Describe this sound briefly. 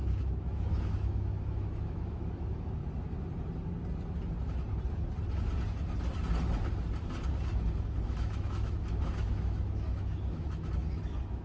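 Volvo B7RLE bus's six-cylinder diesel engine running under way, heard from inside the bus, its low note shifting in pitch a few times.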